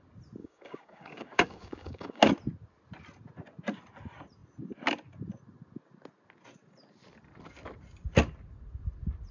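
A folding metal camping table being opened out: its legs and hinges give a few sharp clacks as they swing and lock into place, the loudest about two seconds in. A heavier knock comes about eight seconds in as the table is stood upright on the ground.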